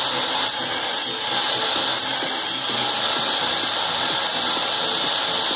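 DeWalt sliding compound miter saw running, its blade cutting through a small block of wood: a loud, steady high whine that starts about a third of half a second in and holds without a break.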